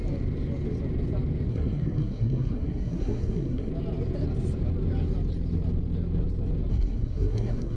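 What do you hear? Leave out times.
Interior cabin noise of a Mercedes-Benz 814D bus under way: the diesel engine's steady drone mixed with road and tyre noise, with a few brief rattles and clicks from the cabin.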